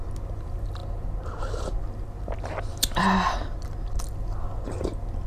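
Close-miked eating sounds of instant cup noodles: chewing and biting with small wet mouth clicks, and a louder slurp from a spoon of broth about three seconds in.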